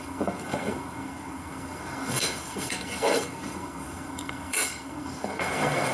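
Knife and fork clinking and scraping on a china dish while cutting through a pasty. There are several sharp clinks, the loudest about four and a half seconds in, and a longer scrape near the end.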